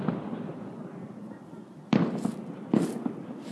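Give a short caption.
Distant aerial firework shells bursting in a finale: about five sharp booms, each trailing off in a rumbling echo, with fainter hissing between the later ones.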